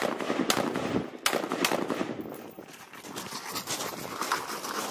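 A quick string of about five rifle shots, sharp cracks in the first two seconds, followed by quieter, rapid crunching and clatter as the shooter moves across the gravel.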